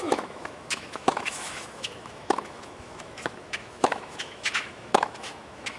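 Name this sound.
tennis ball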